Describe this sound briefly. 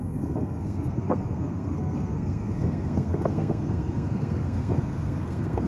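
Steady low rumble of a moving car heard from inside the cabin, with scattered soft knocks and rubbing as the phone is handled against fabric.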